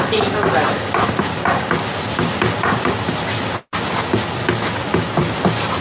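Wooden spatula tapping and scraping against a frying pan while curry paste is stirred, in irregular taps about two to three a second. The sound cuts out completely for a moment about four seconds in.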